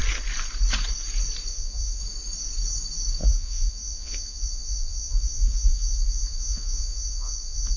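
Steady chorus of night insects, a high trilling band with an even pulse a few times a second. A single thump comes just after the start, then a few faint rustles and ticks from brush being moved.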